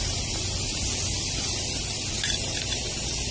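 Shrimp and steak sizzling on a charcoal grill, a steady hiss, with one faint click a little under two and a half seconds in.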